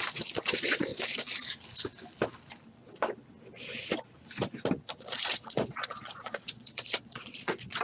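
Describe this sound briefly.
Hands opening a 2017-18 Panini Encased basketball card box: stretches of rustling and crinkling from the wrapping and a silver foil pack, with several sharp clicks and taps as the cardboard box is handled on the table.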